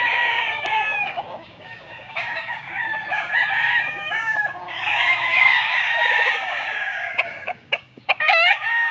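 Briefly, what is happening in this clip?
Gamecocks crowing and clucking, their calls overlapping almost without pause.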